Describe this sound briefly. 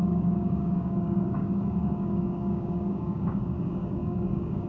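Hitachi hydraulic excavator running under load as the bucket digs into soil and lifts it. The engine and hydraulics give a steady hum with a whine.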